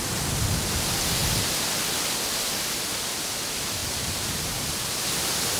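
Wind rustling the leaves of an aspen, a steady, even hiss.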